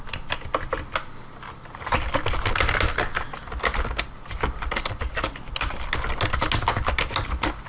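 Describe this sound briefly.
Typing on a computer keyboard: quick runs of key clicks.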